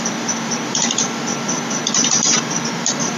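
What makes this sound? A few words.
stylus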